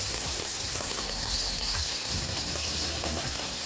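Browned beef cubes sizzling in a hot frying pan: a steady hiss with many small crackles and pops.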